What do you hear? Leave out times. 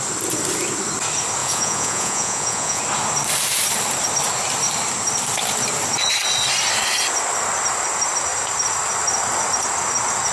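Insects trilling steadily in a single high tone, with scattered crackles and snaps from dry twigs and vines being fed into a small wood fire in a steel fire stand and catching.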